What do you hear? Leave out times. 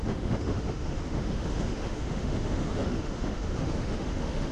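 Steady rush of wind on the camera microphone of a Royal Enfield Continental GT 650 cruising at highway speed in sixth gear, with the motorcycle's engine and road noise mixed in.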